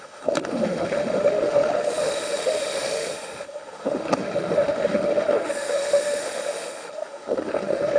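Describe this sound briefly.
Scuba diver breathing through a regulator underwater.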